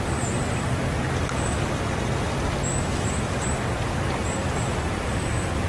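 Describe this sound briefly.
Outdoor woodland ambience: faint, high-pitched chirps repeating irregularly over a steady low rumble, with a single click early on.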